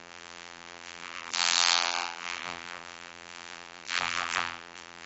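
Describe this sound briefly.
Plywood and MDF jig parts sliding and scraping over an MDF worktop.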